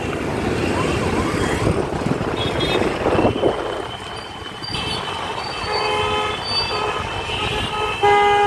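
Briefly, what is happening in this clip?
Road traffic heard from inside a moving car: a steady rumble of engines and tyres, with vehicle horns tooting.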